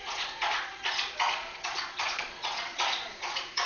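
Masking tape rubbing and crinkling as a hand rolls and presses it around a fishing rod's reel seat: a quick series of short scratchy rustles, about three a second. A faint steady hum runs underneath.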